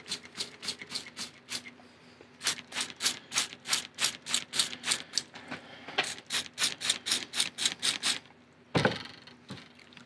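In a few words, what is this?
spray bottle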